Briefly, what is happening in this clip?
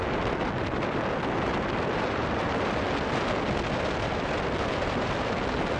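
Steady wind rush on the microphone of a camera riding on a moving motorcycle, with the bike's road and engine noise blended underneath.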